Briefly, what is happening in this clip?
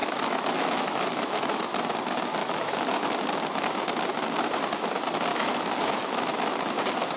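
Fireworks display: a continuous barrage of aerial shells bursting, many overlapping bangs with no break.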